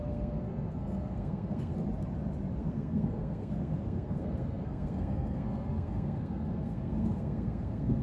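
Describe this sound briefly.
Cabin noise of a JR Special Rapid Service electric train gathering speed: a steady low rumble of wheels on rail.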